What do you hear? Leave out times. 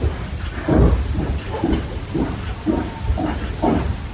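Hand tap being turned with a T-handle tap wrench, cutting a thread into a lathe handle knob held in a vise.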